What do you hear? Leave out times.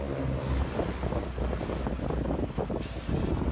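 Engines of a formation of four propeller aerobatic planes droning overhead.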